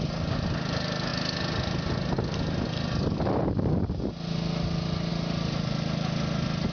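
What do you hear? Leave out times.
Small engine running steadily, driving the homemade side paddle wheels of a pontoon boat, with the wheels churning and splashing the water.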